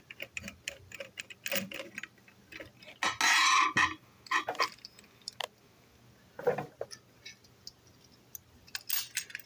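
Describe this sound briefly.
Small scattered clicks and taps of plastic and metal parts of a toy train engine being handled and unscrewed with a screwdriver.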